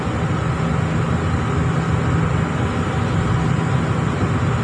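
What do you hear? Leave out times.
Steady low rumble of diesel railway engines running at a station stop.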